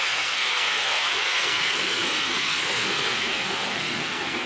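Boiling water poured into a hot pan of fried vermicelli and masala, hissing and sizzling steadily as it hits the hot pan, easing slightly near the end.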